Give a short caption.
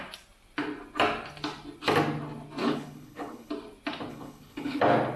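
A string of light metallic clinks and knocks, irregularly spaced, as a rivet squeezer, its die and a feeler-gauge stack are handled against the hinge knuckles and aluminum skin of an RV-7 panel.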